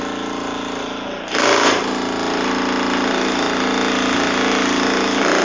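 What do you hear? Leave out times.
Handheld percussion massage gun running while pressed into the gluteal muscle: a steady motor hum with a rapid tapping buzz that wavers slightly in pitch as the pressure changes.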